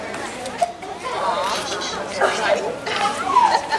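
Indistinct, overlapping chatter of children's and adults' voices.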